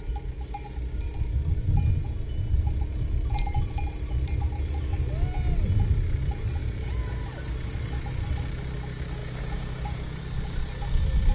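Livestock bells clinking irregularly, with a short animal call about five seconds in, over a low rumble.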